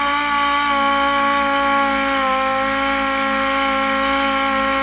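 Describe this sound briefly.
Air-powered orbital sander with a 500-grit pad, run on a slow speed setting, sanding a veneered plywood panel: a loud, steady whine of several tones over a faint rubbing hiss.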